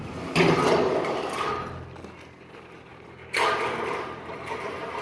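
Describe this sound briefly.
Long corrugated metal carport panel, about 32 feet, rattling and flexing as it is lifted and stood on edge by hand, in three bursts.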